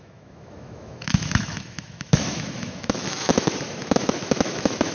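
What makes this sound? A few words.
fireworks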